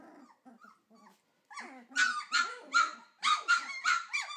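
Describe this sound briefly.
A litter of flat-coated retriever puppies, about twenty days old, yapping in rapid bursts of short, high-pitched barks. Quieter squeaks and lulls come between the bursts.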